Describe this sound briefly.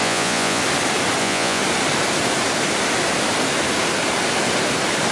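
Waterfall pouring into a rock plunge pool, a steady, unbroken rush of falling and churning water.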